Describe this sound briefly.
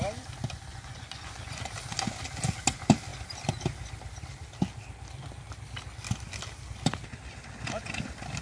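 Horse's hooves clip-clopping unevenly on a dirt road as it pulls a heavily loaded two-wheeled cart, with sharp knocks scattered through it over a steady low rumble.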